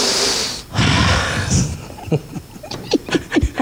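A man miming a drag on a cigarette into a handheld microphone: a drawn-in breath, then a louder breath blown out, followed by a few faint mouth clicks.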